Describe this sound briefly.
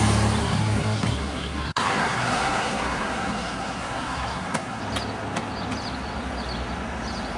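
Street traffic.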